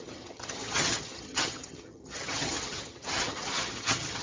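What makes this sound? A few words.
plastic bag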